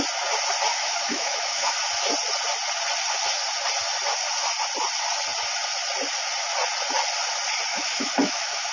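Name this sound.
frying masala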